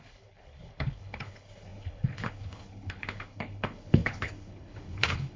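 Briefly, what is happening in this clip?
Footsteps in Converse canvas sneakers: rubber soles tapping and scuffing on a tile floor.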